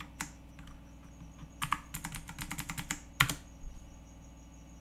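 Typing on a computer keyboard: a few scattered keystrokes, then a quick run of them, with one sharp, loud key press about three and a half seconds in; the typing stops for the last second or so.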